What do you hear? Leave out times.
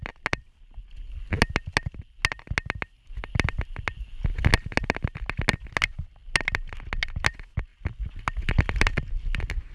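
Mountain bike riding fast down a rough dirt singletrack, picked up by a camera mounted on the bike or rider: tyres rumbling over the ground with a constant rattle of sharp knocks and clicks as the bike goes over roots and bumps.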